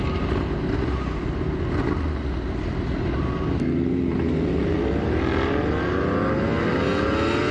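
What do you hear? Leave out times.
Kawasaki Ninja 150RR two-stroke single engine pulling away from a stop and revving up through the gears.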